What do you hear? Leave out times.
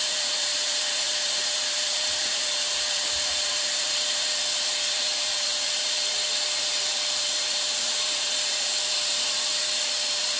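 Maxhealth handheld vacuum cleaner running steadily, its rear exhaust blowing air onto the washed mesh filter to dry it. It makes an even, airy rush with a faint steady hum.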